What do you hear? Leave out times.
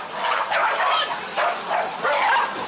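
Small dogs barking and yapping, one short bark after another in quick succession.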